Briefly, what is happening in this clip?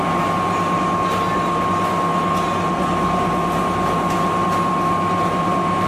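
Lisheng screw oil press (oil expeller) running steadily: a constant mechanical drone with a steady high whine and a low hum.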